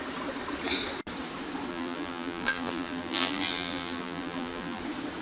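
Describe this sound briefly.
Steady rushing of flowing water.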